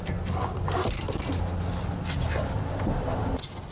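Hand ratchet with a 14 mm socket loosening rear brake caliper bolts: scattered clicks and scrapes of metal on metal, busiest about a second in. A steady low hum runs underneath and stops about three and a half seconds in.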